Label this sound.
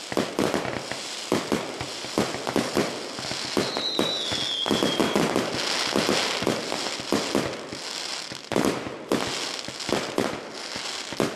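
fireworks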